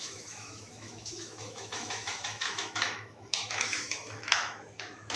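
Drain-cleaner granules poured into the standing water of a blocked bathroom floor trap, giving a run of quick faint ticks and crackles as they begin to react and foam, then a few sharper clicks in the second half.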